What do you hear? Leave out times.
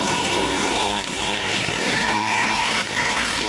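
Small two-stroke gas engine of a 1/5-scale RC monster truck, revving up and down repeatedly as the truck accelerates hard on dirt.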